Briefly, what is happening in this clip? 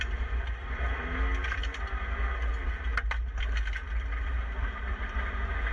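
In-cabin sound of a BMW E30 318i rally car driven hard on a gravel stage: its four-cylinder engine is running under load.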